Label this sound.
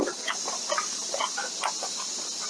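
rooster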